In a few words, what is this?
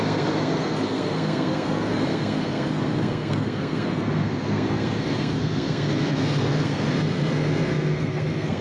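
jet engine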